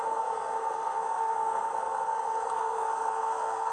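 Steady in-cabin road noise of a Ford cruising at about 67 mph on the highway, a constant rush with a steady hum running through it.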